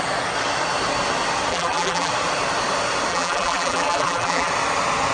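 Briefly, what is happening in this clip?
A few faint clicks.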